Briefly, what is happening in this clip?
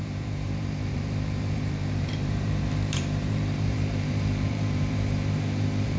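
Hot air rework station blowing on a laptop motherboard to desolder the charging IC, its blower humming steadily, with scattered light clicks.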